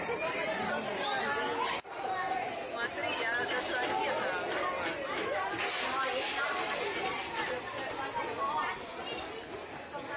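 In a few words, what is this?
chatter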